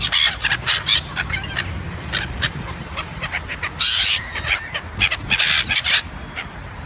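A flock of black-headed gulls calling close by: many short, harsh squawks one after another, with a few longer cries about halfway through and near the end, over a steady low rumble.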